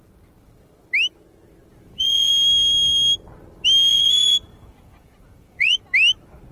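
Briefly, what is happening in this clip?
Sheepdog handler's whistle commands to a working border collie: a series of clear high whistles, some long and level and some short upward flicks.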